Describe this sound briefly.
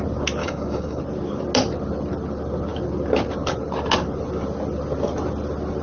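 Irregular plastic clicks and taps as test probes and fingers work on contactors and terminals in an electrical panel, with three short high beeps from a multimeter's continuity test. A low steady hum runs underneath.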